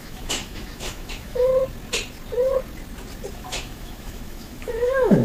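A cat calling while a pair of cats mate: short, low cries three times, then near the end a longer cry that rises and then swoops sharply down. A few sharp clicks fall between the cries.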